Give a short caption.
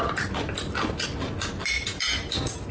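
A metal spoon clinking and scraping against a metal soup bowl: a scattering of sharp clicks and knocks, with a few longer scraping sounds.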